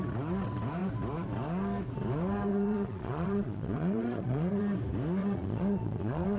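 Stand-up jet ski engine revving up and down over and over, its pitch rising and falling about twice a second as it runs through chop, with the rush of spray and wake water under it.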